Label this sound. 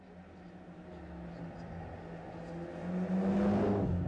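vehicle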